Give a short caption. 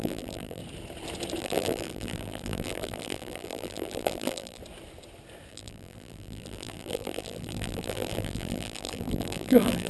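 Mountain bike riding down a dirt singletrack, heard from a camera on the rider: tyre rumble over dirt and roots with scattered rattles and knocks from the bike.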